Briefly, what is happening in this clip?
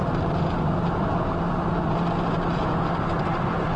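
Semi truck cruising at highway speed, heard from inside the cab: a steady low diesel engine drone with road and tyre noise.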